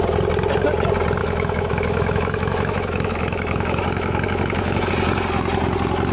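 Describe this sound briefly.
Modified off-road riding lawnmower engines running steadily under load as the mowers crawl over rough trail, the engine pitch rising and falling a little.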